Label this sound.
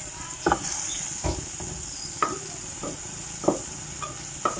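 wooden spoon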